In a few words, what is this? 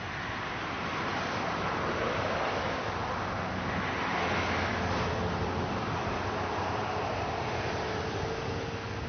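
traffic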